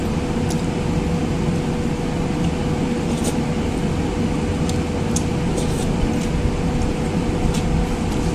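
Steady mechanical hum with a thin steady tone in it, over which come faint, scattered clicks and smacks of someone eating rice with their fingers.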